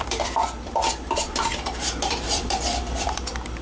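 A metal spoon scraping and clinking against the inside of an opened tin can and an aluminium saucepan while scooping out thick sweetened condensed milk: an irregular run of sharp clinks and scrapes.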